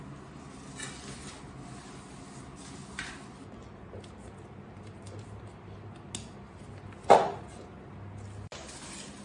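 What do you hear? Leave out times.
A metal curtain rod and its finial clinking and knocking as they are handled and screwed together.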